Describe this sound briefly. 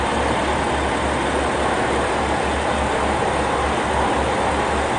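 A KiHa 47-series diesel railcar pulls slowly into a station with its diesel engine running at a steady low pulse.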